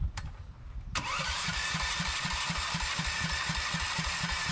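A mini bike's small engine being cranked by its electric starter, powered from a jump box. Two clicks come first. About a second in, the starter engages and the engine turns over steadily with an even pulsing beat, without catching.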